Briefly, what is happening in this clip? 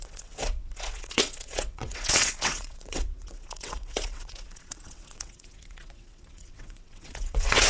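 Glossy slime packed with foam beads being stretched, folded and squeezed by hand, giving dense, irregular crackling clicks and pops in bursts, with a low rumble of hand pressure underneath.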